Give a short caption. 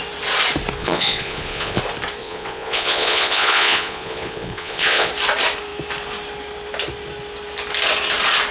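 Rustling and handling noises in several short bursts, like paper and packaging being moved about, over a faint steady hum.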